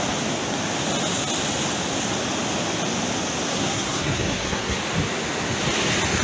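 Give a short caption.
Rough sea surf.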